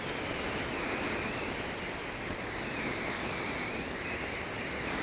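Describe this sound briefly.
Steady rush of airflow over the camera mounted on a Multiplex Heron RC glider in flight, with a high thin whistle that slowly rises and falls in pitch.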